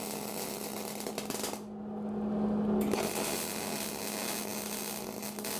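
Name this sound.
welder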